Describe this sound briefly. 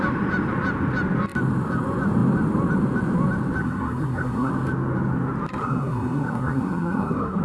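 A flock of geese honking continuously over a steady low rushing noise.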